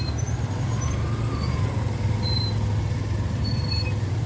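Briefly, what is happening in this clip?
Vehicle engine running with a steady low hum.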